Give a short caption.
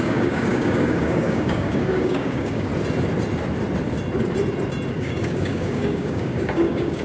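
Freight train wagons (container flats and box vans) rolling past at close range: a steady rumble and clatter of steel wheels on the rails.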